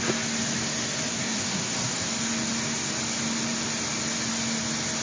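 Steady hum of running machinery, with a constant low tone under an even rush of noise. One soft click shortly after the start.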